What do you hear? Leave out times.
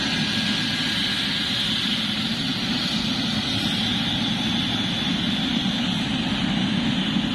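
Boeing 777-300ER's GE90 turbofan engines running steadily.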